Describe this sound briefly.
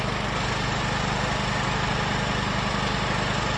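Steady low hum of idling machinery with a fast, even low throb.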